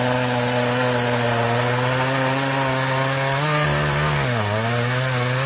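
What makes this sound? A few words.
chainsaw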